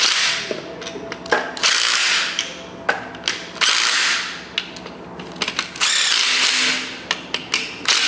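Cordless DeWalt 20V impact driver hammering alternator mounting bolts tight, in four short bursts a couple of seconds apart, with small clicks of the socket and bolts between them.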